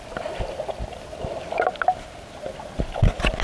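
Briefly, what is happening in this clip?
Sea water heard through a submerged action camera: muffled gurgling and sloshing, broken by irregular sharp clicks and knocks.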